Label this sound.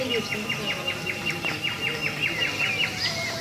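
bird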